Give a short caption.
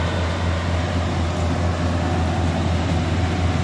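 Yanmar AW82V combine harvester's diesel engine running steadily as the tracked machine backs down onto a steel barge.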